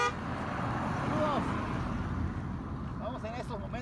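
A car horn gives one short, friendly toot just after the start, from a passing driver greeting people at the roadside. The hiss of the car's tyres and engine on the road follows as it goes by.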